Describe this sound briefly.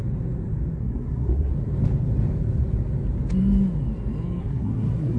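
Car driving at low speed, heard from inside the cabin: a steady low rumble of engine and road noise.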